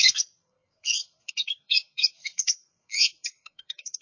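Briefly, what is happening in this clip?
Long-tailed shrike (cendet) singing energetically.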